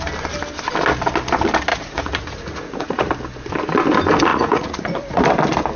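Chunks of carrot and onion tipped from a plastic tub into a metal pot of lamb, landing in clusters of knocks and rattles. The main bursts come about a second in, around four seconds in and about five and a half seconds in, the last the loudest.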